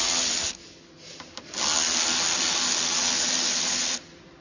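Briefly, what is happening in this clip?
Cordless ratchet running in three bursts, undoing the T40 Torx bolts that hold a van door lock.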